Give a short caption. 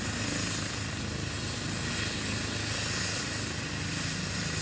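Medical helicopter running on the ground with its rotors turning, a steady loud noise.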